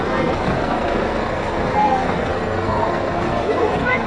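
A lorry passing slowly with its engine running, a steady rumble, with scattered voices of people around it.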